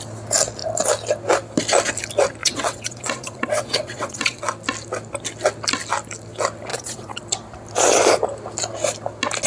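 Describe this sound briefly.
Eating sounds: fingers squishing rice mixed with dal and saag on a plate, and chewing, in repeated short wet bursts and clicks.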